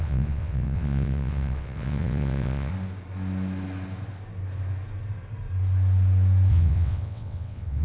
Museum of Contemporary Art, Taipei - in the Museum
Walking in the inside of the Museum, Air conditioning sound
30 September, ~14:00